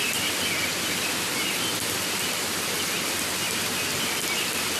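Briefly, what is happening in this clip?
Steady forest rain ambience: an even hiss of rain with scattered drops ticking, and a faint high chirring that swells and fades in the background.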